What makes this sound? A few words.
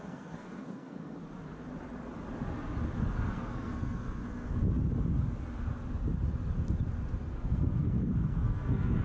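wind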